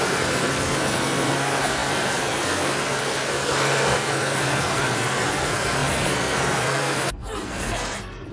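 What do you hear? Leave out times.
Pressure washer jet rinsing suds off a car's paintwork.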